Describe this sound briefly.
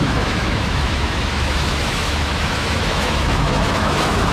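Steady sizzling of julienned carrots frying in hot oil in large cast-iron pilaf kazans, over a low rumble.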